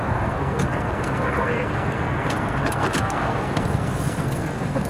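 Steady background noise of idling and passing vehicles, with faint voices and a few sharp clicks, the first about half a second in and more around the middle.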